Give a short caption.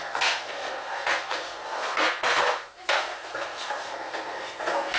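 Skateboard flip tricks on a concrete floor: a series of sharp clacks as the wooden deck is popped and the board and wheels slap back down, with the wheels rolling on the concrete in between.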